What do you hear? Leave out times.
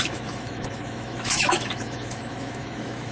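American bullfrog splashing in a shallow tub of water as it lunges at feeder fish: three short bursts of splashing.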